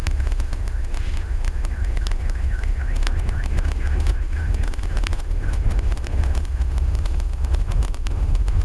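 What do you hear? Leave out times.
Road and engine noise of a moving car heard from inside the cabin through a dashcam microphone: a steady, loud low rumble.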